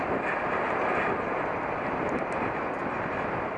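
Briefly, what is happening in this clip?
Steady rushing noise of riding a bicycle along a rough path, picked up by a camera on the rider: tyres rolling over dirt and concrete, with wind on the microphone.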